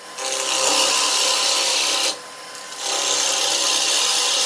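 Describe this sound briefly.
Gouge cutting a spinning wood blank on a lathe.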